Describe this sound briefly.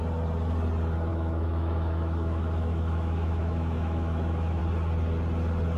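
Cessna 172's piston engine and propeller droning steadily, heard inside the cockpit.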